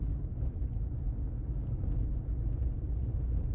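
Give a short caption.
Steady low rumble of a car driving slowly on a concrete-paver street, its engine and tyre noise heard from inside the cabin.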